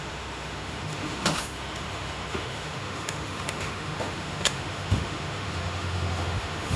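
About six sharp clicks of nail nippers and small metal tools, spaced irregularly, over a steady low hum.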